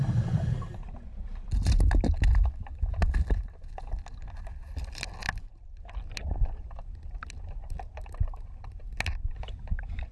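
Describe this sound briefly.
Scuba diver breathing underwater through a regulator: two long loud rushes of exhaled bubbles, a thin hiss of inhalation, and scattered clicks and scrapes from handling things on the riverbed in between.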